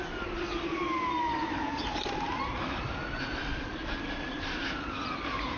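Emergency vehicle siren wailing: its pitch falls and rises slowly, about one sweep every four seconds.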